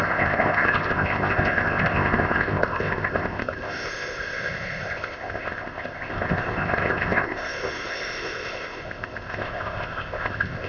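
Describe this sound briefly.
A scuba diver breathing through a regulator underwater.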